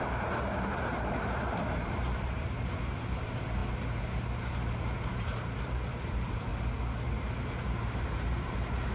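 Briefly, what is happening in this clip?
Steady running noise heard inside the cabin of an MTR Airport Express Adtranz-CAF A-Train travelling at speed: a constant low rumble under a rushing noise.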